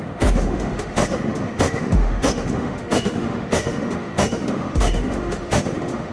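Mk18 Mod 0 5.56 mm short-barrelled carbine firing about a dozen semi-automatic shots at a steady pace, roughly one every two-thirds of a second, each crack trailing off in echo.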